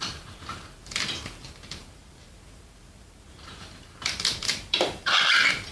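Cockatiel crunching pieces of rusk (fette biscottate) with its beak in a steel feed bowl, in two spells of crisp crackling: one from about half a second to one and a half seconds in, and a louder one from about four to five and a half seconds in.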